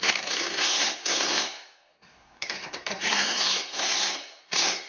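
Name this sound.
impact driver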